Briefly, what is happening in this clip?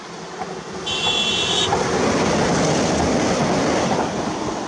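Newag Impuls II 36WEd electric multiple unit passing at speed, its rumble rising to a peak and fading as it goes by.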